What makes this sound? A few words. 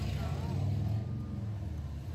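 vehicle engine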